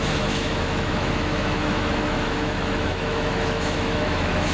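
Steady machinery noise from a clay-brick works: an even drone with a constant hum and low rumble.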